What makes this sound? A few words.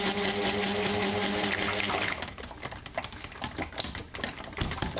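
stick blender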